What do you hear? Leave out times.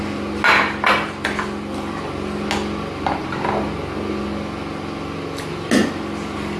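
A metal spoon clinking and scraping against glass bowls of gari: a few sharp clinks.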